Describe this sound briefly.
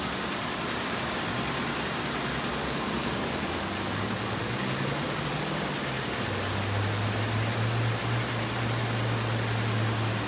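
Touch-free car wash gantry spraying high-pressure water over an SUV, a steady hiss over the hum of the pump motors.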